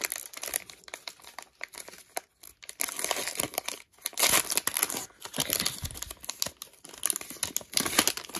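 Plastic wrapper of a trading-card pack being crinkled and torn open by hand, a stubborn wrapper that is hard to get open. Irregular crackling, with short pauses a couple of seconds and about three and a half seconds in.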